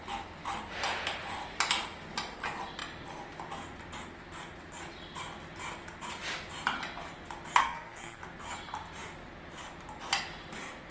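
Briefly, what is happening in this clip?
Light metallic clicks and scrapes as a chrome shower mixer's coupling nuts are threaded by hand onto the wall connectors.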